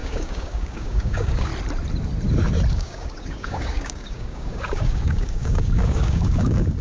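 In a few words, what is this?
kayak paddle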